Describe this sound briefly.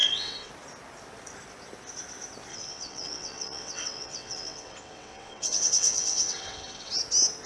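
Songbirds singing faintly in woodland.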